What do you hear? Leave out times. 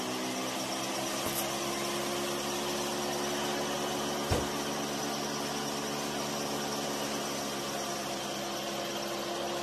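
Small electric motor driving a miniature wheat thresher, running steadily with an even motor whine.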